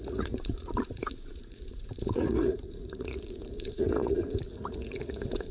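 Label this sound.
underwater water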